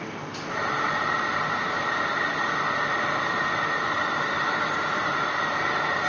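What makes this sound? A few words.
meat slicer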